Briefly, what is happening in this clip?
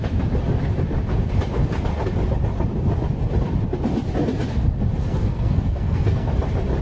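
Train running along the track: a steady loud rumble of wheels on rail, with many sharp clicks as the wheels pass over rail joints.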